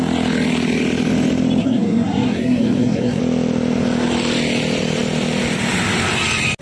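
Motorcycle and scooter engines running as riders roll slowly past one after another, with a steady engine note that holds level and fades out about five and a half seconds in. The sound cuts off abruptly near the end.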